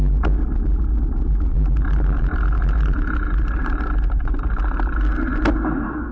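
Loud wind rumble on the microphone of a moving bicycle, with a few sharp clicks; the noise dies away near the end.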